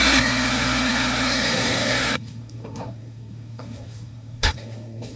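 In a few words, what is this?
electric motor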